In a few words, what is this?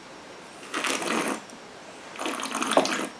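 mouth slurping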